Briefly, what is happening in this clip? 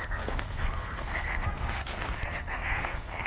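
A flock of greater flamingos calling with short goose-like honks.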